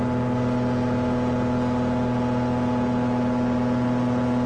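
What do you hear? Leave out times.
Caprice 21 ultralight aircraft's engine and propeller droning steadily in cruise flight, heard from inside the cabin.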